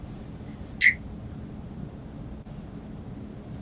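Steel nail nippers snipping through a thickened toenail: a sharp snip about a second in, and a shorter, higher click about a second and a half later.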